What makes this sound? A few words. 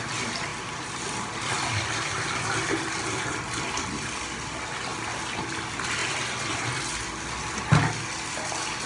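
bathtub faucet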